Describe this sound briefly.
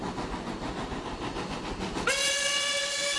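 Approaching steam tank locomotive chuffing steadily.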